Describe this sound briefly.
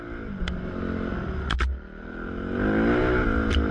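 Dirt bike engine under way, its pitch climbing as the throttle opens and dropping back as it eases off, over and over.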